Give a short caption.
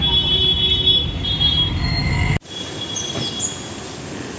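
Busy street noise around a car moving through a crowd: a steady low rumble with a few short high calls.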